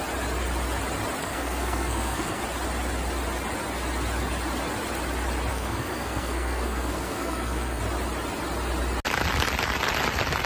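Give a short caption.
Muddy floodwater rushing in a torrent.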